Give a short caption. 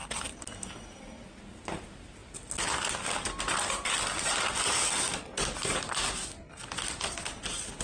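Small paper craft packets rustling and crinkling as hands handle and shuffle them, coming and going in irregular spells.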